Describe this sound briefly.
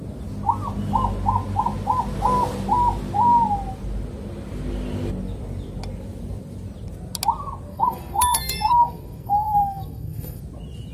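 Caged Bangkok-strain zebra dove (perkutut bangkok) singing four phrases of quick repeated coos. Each phrase opens on a higher note and ends on a longer, slightly lower note, over a low background rumble.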